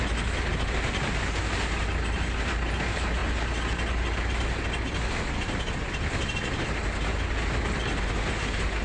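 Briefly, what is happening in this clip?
Local bus driving along an unpaved forest road, heard from inside the driver's cab: the engine runs steadily under a heavy low rumble, mixed with loud road noise.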